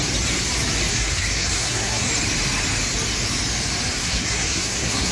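Dense chatter of a large flock of blackbirds (pájaros prietos) gathering to roost in the trees, over a steady low rumble of street traffic.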